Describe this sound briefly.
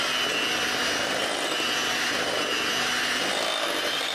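Electric hand mixer beating cream cheese frosting in a glass bowl.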